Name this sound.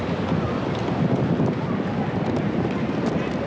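crowd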